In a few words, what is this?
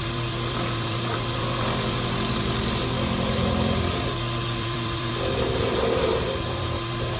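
power tool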